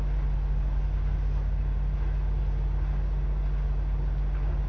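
Steady low background hum with a faint hiss over it, unchanging throughout.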